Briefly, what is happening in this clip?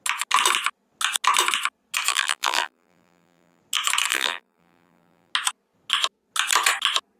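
Typing on a computer keyboard: quick bursts of keystrokes separated by short pauses.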